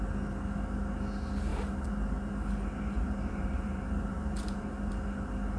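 Steady mechanical hum of the room, with a few faint rustles and taps about one and a half and four and a half seconds in as a camera body is pulled out of its soft fabric wrap and handled.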